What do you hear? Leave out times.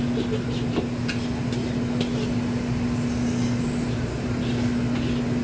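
Metal ladle scraping and knocking against a steel wok as rice is stir-fried, in short irregular clanks. Under it runs the steady rush and low hum of a commercial wok range and its exhaust hood.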